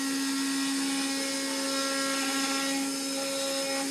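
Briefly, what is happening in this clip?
Mixer grinder motor running steadily with the repaired jar fitted, a constant whine with no rattle, as the jar's newly replaced bush is test-run.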